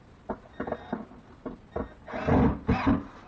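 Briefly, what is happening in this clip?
Cordless drill driving screws through metal square corner bead into ceiling drywall: several short bursts of the drill.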